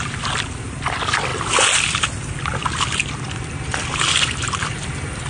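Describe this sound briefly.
Bare feet wading through shallow muddy water.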